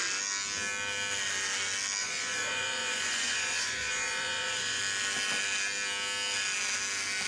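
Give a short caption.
Electric hair clippers buzzing steadily as they cut short hair close to the scalp, the tone changing a little from moment to moment.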